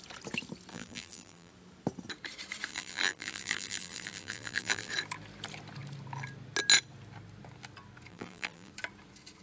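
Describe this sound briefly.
Hand rubbing and scraping on an engine part, in bouts of scratchy strokes with short pauses between them, typical of sanding or scrubbing off rust and grime.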